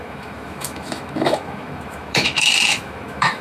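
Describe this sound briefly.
A metal spoon knocking and clinking against a stainless steel mixing bowl as ground meat is mixed in it: a few scattered knocks.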